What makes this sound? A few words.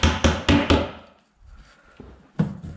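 hammer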